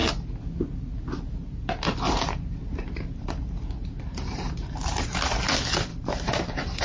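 Plastic shrink wrap being picked at, torn and peeled off a cardboard trading-card box, crinkling. It starts as scattered rustles, then gets denser and sharper in the second half.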